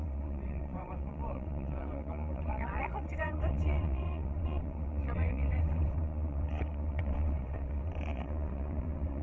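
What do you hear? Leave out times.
Steady low engine and road drone inside a moving car's cabin, with voices talking now and then.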